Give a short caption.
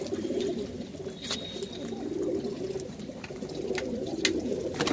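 A flock of Madrasi pigeons cooing continuously in a low, overlapping chorus, with a few brief louder rustles among the birds.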